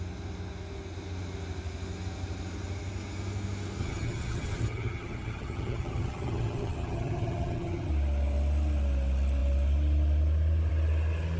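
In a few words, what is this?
truck engine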